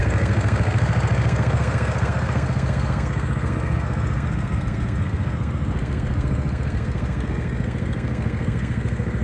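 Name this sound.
tractor engine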